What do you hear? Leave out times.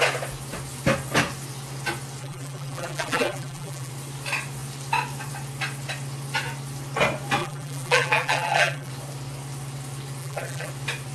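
Pork chop searing in a hot cast-iron skillet: a steady sizzle.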